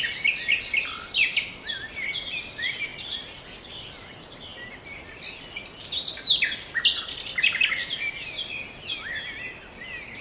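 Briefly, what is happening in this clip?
Songbirds singing: high chirps and trills, several birds overlapping, coming in four bouts with short lulls between, over a faint steady background hush.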